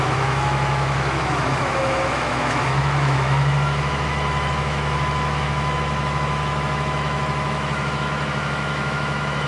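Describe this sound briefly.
Diesel engine of a Scania G 82 M turntable ladder truck running steadily while the ladder is worked and raised.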